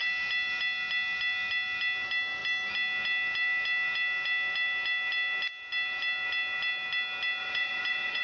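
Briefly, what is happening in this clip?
Railroad grade-crossing bell ringing steadily.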